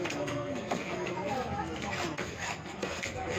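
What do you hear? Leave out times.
Large knife chopping a pomfret on a wooden block: a series of sharp knocks, unevenly spaced, as the blade cuts through and strikes the wood. Steady chatter of voices runs underneath.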